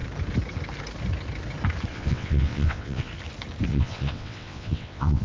Sound effects > Vehicles
car idle engineoff windy
Car equipped with studded tyres, coming to a full stop from idle speed with the engine turning off, on an asphalt road. Recorded in an urban setting with windy conditions, in a near-zero temperature, using the default device microphone of a Samsung Galaxy S20+.
engineoff, car, idle